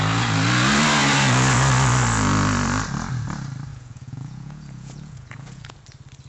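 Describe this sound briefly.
Enduro dirt bike engines running at low revs.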